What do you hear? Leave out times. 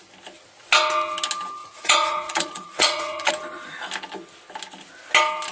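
Socket wrench and extension working the transmission-mount bolts, with irregular sharp metallic clinks and clanks that ring briefly, as steel strikes steel on the truck's frame and crossmember.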